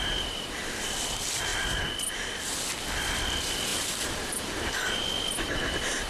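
Night-time forest ambience: a steady hiss with a high cricket chirp that repeats about every one and a half seconds, and a few faint ticks and rustles. It cuts off abruptly near the end.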